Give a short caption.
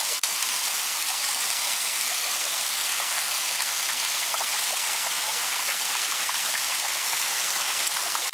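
Small waterfall cascading over rocks into a creek: a loud, steady rush of water.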